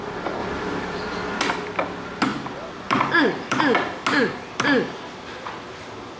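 A palm slaps down on the crown cap of a glass beer bottle, several sharp knocks, forcing the opened cap back on. The four louder strikes, between about two and a half and four and a half seconds in, each come with a short falling tone.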